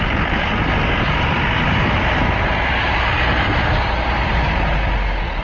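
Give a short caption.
Off-road jeep driving along a rough dirt track: the engine runs steadily under load, mixed with continuous wind and road noise at the open side of the vehicle.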